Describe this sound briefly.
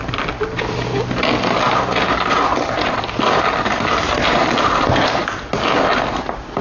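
Cats scrabbling over a cardboard box and a plastic pet carrier: a dense run of paw scratches, rustles and light knocks.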